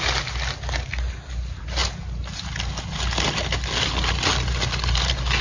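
Leafy green branches rustling and crackling as hands sort through them, in many short irregular rustles, with a low steady hum underneath.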